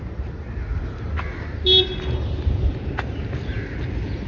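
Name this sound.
car horn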